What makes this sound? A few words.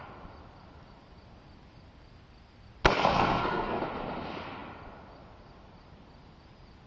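rifle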